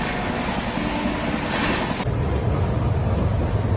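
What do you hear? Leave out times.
Passenger train moving slowly, heard from on board.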